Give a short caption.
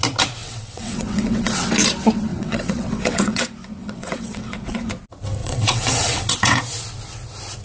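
Scattered sharp plastic clicks and clatter as the white plastic door lock assembly of an LG top-load washing machine is handled and snapped back together, over a steady low hum.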